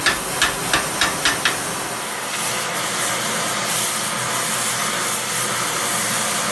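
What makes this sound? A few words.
hammer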